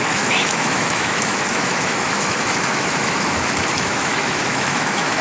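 Heavy rain falling steadily on wet ground and puddles.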